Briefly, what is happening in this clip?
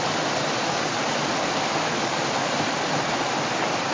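A small waterfall stream tumbling over rocks.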